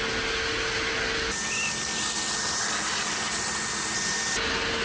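Shop vacuum running to suck a pull wire through an aluminium bimini frame tube: a steady motor whine with a rush of air. The whine drops and the hiss brightens abruptly about one and a half seconds in, then switches back near the end.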